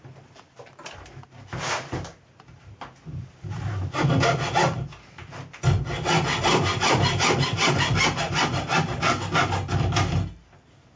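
Hacksaw cutting through brass sheet, a fast run of rasping back-and-forth strokes that starts about three and a half seconds in and stops shortly before the end, with a few handling knocks before it.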